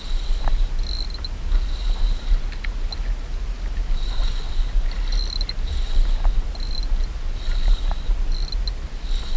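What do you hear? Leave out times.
Wind buffeting the microphone as a steady low rumble.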